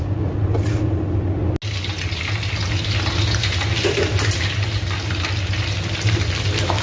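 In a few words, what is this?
blender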